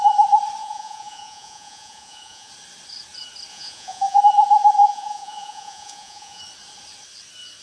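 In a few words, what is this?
owl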